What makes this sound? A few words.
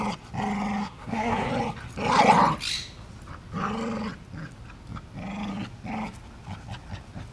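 dog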